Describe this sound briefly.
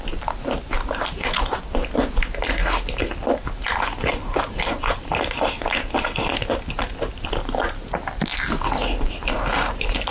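Hong Kong egg waffle being eaten: crunchy bites and chewing in a steady run of crunches throughout.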